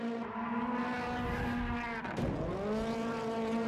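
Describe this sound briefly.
Rally car's engine driven hard while drifting.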